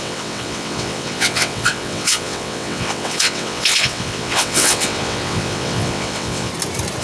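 An irregular run of sharp clicks and clinks from metal being handled, a dozen or so over a few seconds, some with a brief ring. They are loudest in the middle and fainter near the end, over a faint steady hiss.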